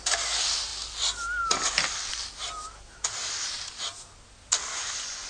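Crushed-stone bedding gravel (HPB) being scraped and raked: a long level and a wide rake dragged over the stone in a series of hissing, gritty strokes about a second long each, while the final grade is set for pavers.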